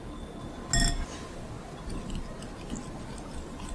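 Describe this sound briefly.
A wire balloon whisk and a silicone spatula mixing a thick cream in a glass bowl: soft scrapes and light ticks throughout.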